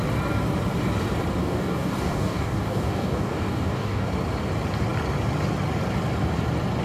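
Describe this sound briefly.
Diesel engine of a large intercity bus running, a steady low rumble.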